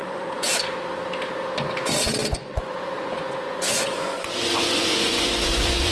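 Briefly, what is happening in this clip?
Cordless drill driving screws into a concealed cabinet hinge: a steady motor whine broken by a series of sharp clicks.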